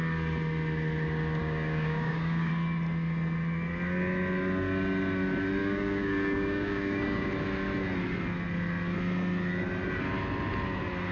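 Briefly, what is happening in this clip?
Snowmobile engine running under load through deep powder snow, its note rising and falling several times as the throttle changes.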